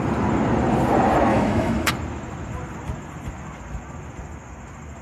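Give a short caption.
The locking pin being pulled from the timing-belt tensioner on a Honda 3.5L V6.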